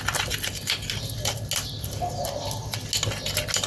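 A spoon stirring a thick petroleum-jelly paste in a small glass bowl: faint, irregular clicks and scrapes of the spoon against the glass.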